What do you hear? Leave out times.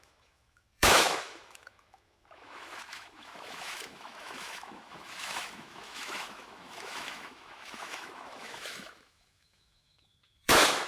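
Five single pistol shots from a Colt Government Model 1911A1 in .22 Long Rifle, built by Walther under licence. Each shot is a sharp crack with a short fading tail.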